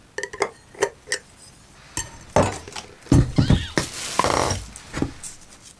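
A metal kitchen knife clicking and scraping against the plastic drainage plug in the base of a self-watering plant pot as it is prised at. A run of light taps comes first, then a louder stretch of knocks and scraping in the middle.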